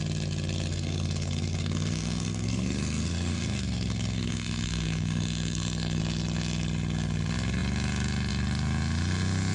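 An old Class C motorhome's engine working hard under heavy load as it drags a log heavy enough to plow a path through the grass. The engine note swells up and back down about two and a half to three and a half seconds in, then rises again near the end.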